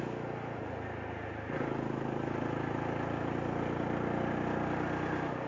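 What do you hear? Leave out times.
Yezdi Roadster's 334 cc single-cylinder engine running on the move.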